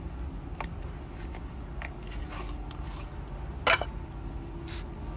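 Thick white slime being worked by hand, pulled out of a glass jar and pressed with the fingers, giving scattered sticky clicks and pops, the loudest about three and a half seconds in.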